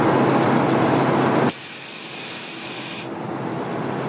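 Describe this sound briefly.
1995 Mack RD688S tri-axle dump truck's diesel engine running steadily while the dump body is lowered.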